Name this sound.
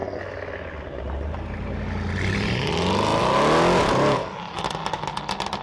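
car exhaust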